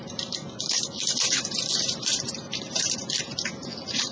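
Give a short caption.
A sealed playing-card box and its cellophane wrapper being cut and torn open by hand. The wrapper and cardboard crinkle in a long run of soft, irregular crackles and clicks, with a few short pauses.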